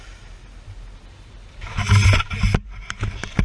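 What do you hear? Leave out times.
Handling noise from an action camera being picked up and moved.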